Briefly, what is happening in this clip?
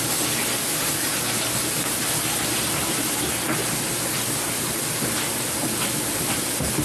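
Kitchen tap running steadily into a sink.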